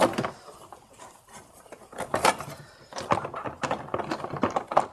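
Plastic airbox housing being worked back into a car's engine bay: irregular knocks, clicks and scrapes of plastic as it is pushed and seated against the surrounding pipes.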